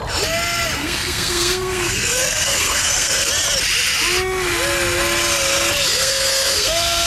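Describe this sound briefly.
Drive motors of an RC model Volvo EC160E excavator whining while it works.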